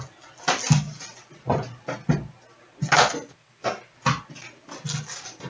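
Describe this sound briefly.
O-Pee-Chee Platinum hockey card box being opened and its foil-wrapped packs handled, making a string of short, irregular rustles and crinkles of cardboard and wrapper.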